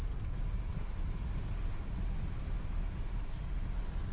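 A car driving along: a steady low rumble of engine and road noise.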